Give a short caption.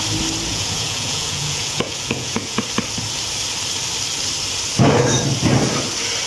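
Tomato-onion masala sizzling in an aluminium pot as chopped cauliflower and potato are tipped in from a plastic container.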